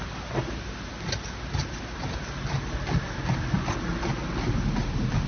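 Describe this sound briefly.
Scissors cutting through fabric: a few faint, irregular snips and clicks over a low hum.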